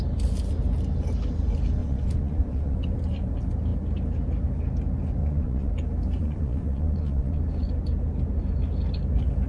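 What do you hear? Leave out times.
Steady low hum of a car running while parked, heard from inside the cabin, with faint chewing and small scattered clicks of food and packaging being handled.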